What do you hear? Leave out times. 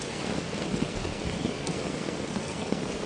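Steady rain falling, with many individual drops striking close by.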